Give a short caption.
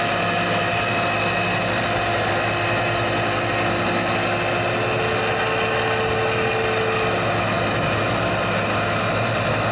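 Nuhn Lagoon Crawler agitation boat's 275 hp Cummins engine running steadily under load, driving its pump to stir a manure lagoon.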